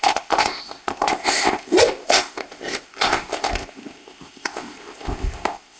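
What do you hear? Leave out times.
Hard plastic Nerf Stryfe blaster being handled and turned over.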